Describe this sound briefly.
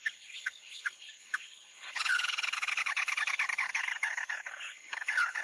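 Crakes (tikusan mata merah, male and female) calling.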